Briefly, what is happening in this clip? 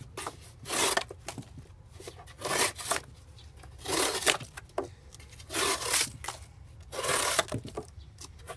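Folding knife blade slicing through corrugated cardboard, stroke after stroke, each cut a short scraping tear.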